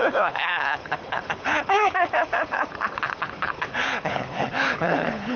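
A man's harsh, rapid cackling laughter, stuttering several times a second with its pitch rising and falling.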